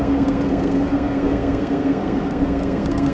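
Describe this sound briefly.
Road noise inside a moving car's cabin: steady engine and tyre drone with a constant low hum.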